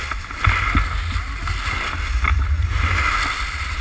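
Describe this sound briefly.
Snowboard sliding and carving over groomed snow, with wind rushing over the microphone of a pole-held action camera; the low rumble swells and fades with each turn.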